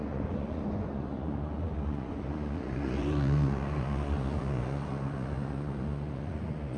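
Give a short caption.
Outdoor street traffic: a steady hum of road noise, with several cars passing by one after another.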